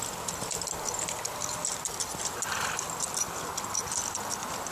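Hoofbeats of an American Quarter Horse gelding loping on a soft dirt arena: a quick, uneven run of light strikes, several a second.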